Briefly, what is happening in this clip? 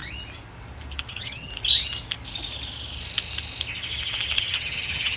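Canary singing: long phrases of fast trills and rapid repeated notes, one phrase after another with short gaps.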